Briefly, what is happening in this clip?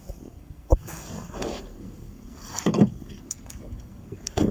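The door card of a 2008 Nissan Qashqai is being pried away from the door with a forked plastic trim-clip removal tool while its plastic retaining clips are worked loose. Irregular sharp clicks, knocks and rattles of tool, panel and clips keep coming, some louder than others.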